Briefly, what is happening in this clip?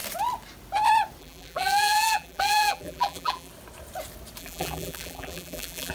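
Australian magpie calling.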